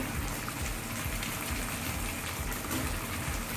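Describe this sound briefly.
Thick soy-and-chilli Manchurian gravy sizzling steadily in a frying pan on a high gas flame, with scattered faint crackles.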